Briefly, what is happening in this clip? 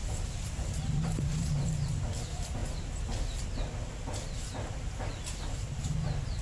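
Short scraping strokes of small bata fish being scaled against a boti blade, with a few sharp clicks, while small birds chirp repeatedly in the background.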